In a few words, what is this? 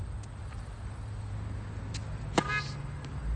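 tennis racket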